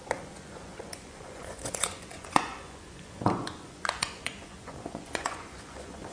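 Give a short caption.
A cardboard watch box being handled while its seal sticker is scratched and cut through with a small pointed tool: irregular light clicks, taps and scrapes, with a few sharper clicks.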